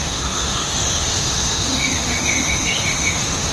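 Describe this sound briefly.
Steady high-pitched insect chorus, with short bird chirps and trills now and then.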